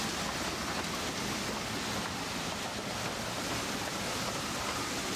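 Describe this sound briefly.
Street trams moving through a stop in the rain: a steady hiss of rain and wet street noise.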